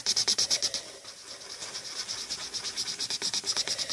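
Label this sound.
pen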